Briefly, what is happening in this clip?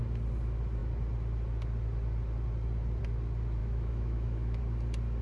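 Car engine and road noise heard from inside the cabin while driving.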